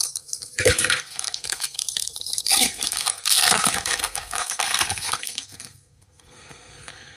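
Scissors snip a foil trading-card pack about half a second in, then the foil wrapper crinkles and tears as it is pulled apart. The crinkling is loudest about two and a half to three and a half seconds in and dies away about five and a half seconds in.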